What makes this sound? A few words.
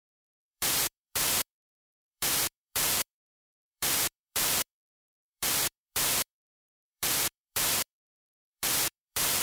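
static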